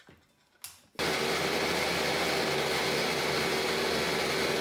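Small electric blender starting up suddenly about a second in and then running steadily at one speed, blending grated potatoes and eggs into pancake batter.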